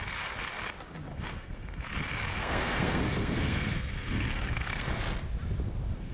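Skis running over groomed snow, their edges hissing in stretches that swell and fade with the turns, over a steady low rumble of wind buffeting the GoPro's microphone.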